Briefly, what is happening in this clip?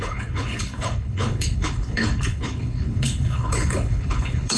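Metal spoons and chopsticks clinking and scraping against bowls and a stainless tray during a meal, in quick irregular clicks.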